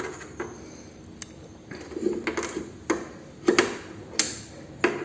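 Scattered light clicks and knocks, about seven irregularly spaced, from hands handling a Yamaha MG16XU mixing console and its connectors while cables are being plugged in.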